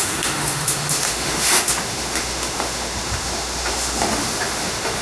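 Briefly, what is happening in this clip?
Footsteps of a small group walking on hard floor and paving: scattered, irregular clicks and scuffs over low background noise.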